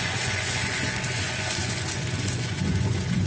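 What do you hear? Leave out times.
Dosa batter sizzling on a hot non-stick tawa, a low, steady crackling hiss.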